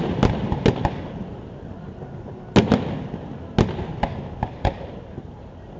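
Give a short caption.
Aerial firework shells bursting, a run of sharp bangs with rolling echo between them.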